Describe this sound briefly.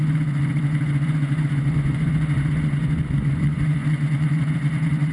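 Three electric motors and propellers of a multirotor tricopter droning steadily in flight, as picked up by a camera on board, with a low rumble of wind buffeting the microphone.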